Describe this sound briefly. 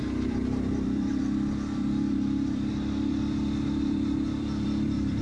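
ATV engine running on the trail at a steady throttle.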